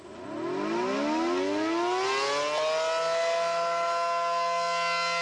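Outdoor tornado warning siren winding up: its pitch rises for about three seconds, then holds a steady wailing tone.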